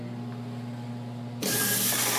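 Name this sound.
urinal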